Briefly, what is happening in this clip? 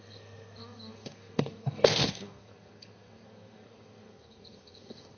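Honeybees humming steadily from an open hive colony, with scattered clicks and knocks of the frame grip and hive tool on the wooden frames.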